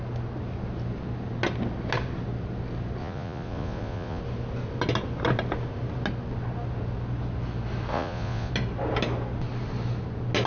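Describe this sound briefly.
Dishes, utensils and metal pans clinking and knocking now and then, sometimes several in quick succession, over a steady low hum.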